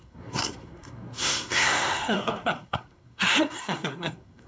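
A man laughing in short, breathy bursts.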